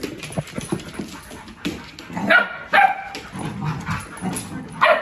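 Dogs at play: four short, sharp barks, a close pair a little before the middle and another pair near the end, with scuffling and small clicks between them.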